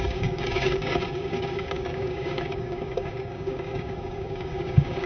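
Hurricane-force wind and rain, a steady rushing noise that swells and eases with the gusts, over a steady low hum. A single thump about four and a half seconds in.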